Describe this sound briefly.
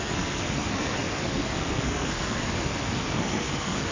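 Whitewater river rapids rushing steadily over rock, a dense unbroken roar of water.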